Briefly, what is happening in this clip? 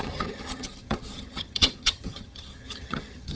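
Fingers pressing and rubbing a strip of painter's tape down over transfer tape on a wooden hanger: soft rubbing with irregular small clicks and crackles of the tape.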